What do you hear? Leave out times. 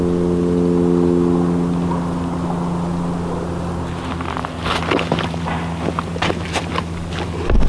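Footsteps crunching on dry leaf litter and rock.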